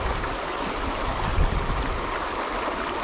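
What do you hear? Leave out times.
Shallow river riffle flowing steadily around the wader, a constant rushing of water, with a low rumble of wind on the microphone.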